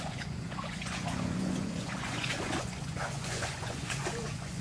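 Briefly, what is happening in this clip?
Water splashing and trickling in irregular bursts, as hands and feet work through shallow water.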